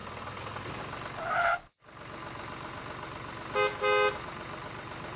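A steady low engine drone, as of a tractor running, with two short horn toots a little past halfway. The drone cuts out for a moment about two seconds in.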